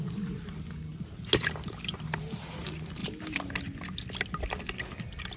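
Water splashing and dripping in a plastic bucket as a freshly caught fish is dropped in and moves in the shallow water: a sharp splash about one and a half seconds in, then irregular small splashes and drips.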